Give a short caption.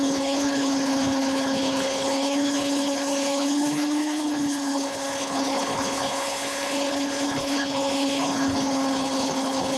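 Wet/dry vacuum motor running steadily with a strong hum, its hose vacuuming the leftover water out of a toilet tank. The pitch dips briefly now and then as the load on the motor changes.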